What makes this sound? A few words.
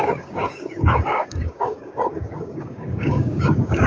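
dog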